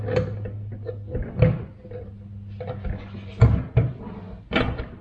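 Irregular metal clunks and knocks of a Toyota Tacoma 8-inch clamshell front differential's intermediate axle shaft being twisted and pushed down into the housing, its splines not yet lined up with the axle gear so it won't seat. A pair of louder knocks falls close together just past the middle, over a faint steady low hum.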